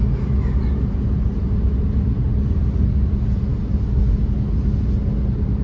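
Thameslink electric passenger train running, heard from inside the carriage: a steady low rumble with a constant hum.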